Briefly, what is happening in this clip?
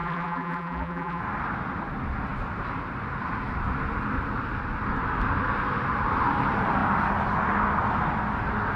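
Steady highway traffic crossing the bridge.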